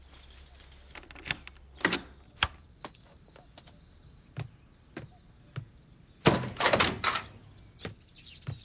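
Footsteps in house slippers on a wooden floor: a string of soft knocks and clicks, with a louder scraping, rustling noise about six seconds in.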